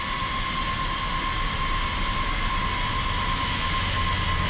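B-52 bomber's jet engines running as it rolls along the runway: a steady rushing noise with a high whine held on one pitch.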